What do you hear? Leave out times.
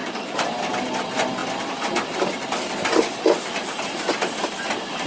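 Light scattered taps and clicks of small cut-out letters being handled and set into a wooden sign on a tabletop.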